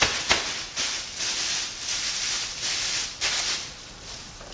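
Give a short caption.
Thin plastic grocery bag crinkling and rustling in a gloved hand as it is crumpled and dabbed onto wet spray enamel.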